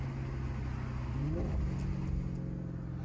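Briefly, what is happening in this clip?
Maserati GranTurismo V8 engine and exhaust running while driving.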